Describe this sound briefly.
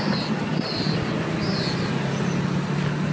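Several short, high bird chirps over a steady low engine hum.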